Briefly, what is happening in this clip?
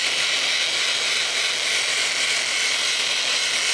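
Power sander with a foam-padded sanding disc running steadily against the flat side of a goncalo alves canteen body held still on a locked lathe: a continuous motor whir with the hiss of abrasive on wood.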